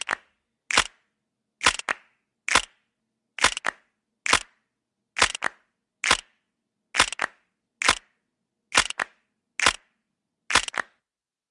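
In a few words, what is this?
clicks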